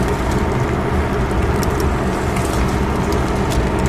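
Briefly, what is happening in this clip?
Salted fish fillets sizzling on aluminium foil in a metal pan, a steady hiss over a faint hum, with scattered light clicks from a wooden spatula and tongs.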